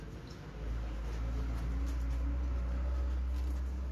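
A loud, steady low rumble that starts about a second in and holds.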